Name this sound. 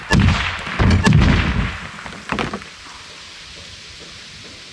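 gunshot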